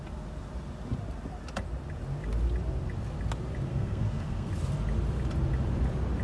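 Low rumble of a moving road vehicle, heard from on board, growing louder about two seconds in, with a faint rapid ticking and two sharp knocks.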